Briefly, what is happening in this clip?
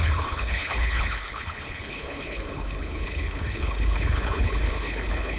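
Go-kart engine heard on board, its pitch rising and falling again and again as the throttle is opened and lifted through the corners, over a heavy low rumble.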